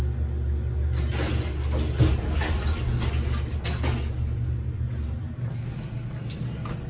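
Elevator car with a steady low hum, its stainless-steel doors sliding open starting about one and a half seconds in, with a knock partway through the opening. The hum drops away about five and a half seconds in, and there are a few sharp clicks near the end.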